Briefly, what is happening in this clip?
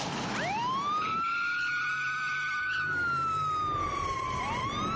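Police car siren wailing.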